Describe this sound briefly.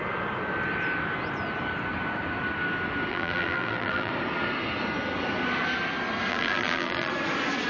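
Jet engines of an easyJet Airbus A320-family airliner at approach power, gear down on landing approach, flying low overhead.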